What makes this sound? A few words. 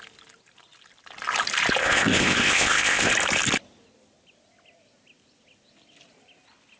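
pouring water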